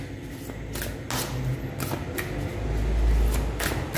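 A deck of tarot cards being shuffled by hand: a run of soft, irregular card clicks and slaps, with a low rumble swelling near the end.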